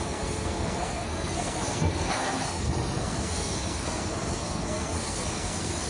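Steady workshop machine noise with a hiss on top, from an automated fabrication machine slowly turning a large steel cylinder.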